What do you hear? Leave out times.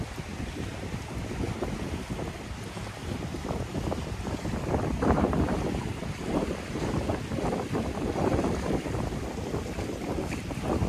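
Strong wind buffeting the microphone in gusts, over the wash of choppy, whitecapped bay water.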